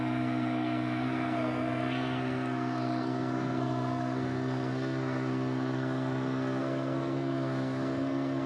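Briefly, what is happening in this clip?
Motorboat engine running steadily at speed, heard from aboard the boat, its pitch holding nearly constant.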